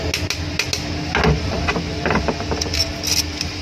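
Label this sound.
motor parts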